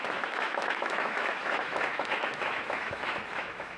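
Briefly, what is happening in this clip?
Audience applauding.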